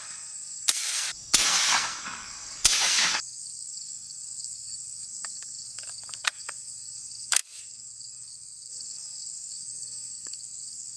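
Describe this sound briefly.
Suppressed 10.5-inch AR pistol firing some sixteen shots in quick strings of two to five, with pauses between. Insects buzz steadily underneath.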